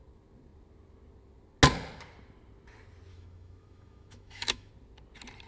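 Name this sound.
air rifle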